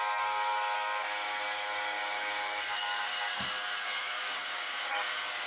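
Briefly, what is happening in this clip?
Steady electrical hum made of several held tones, with a few faint clicks.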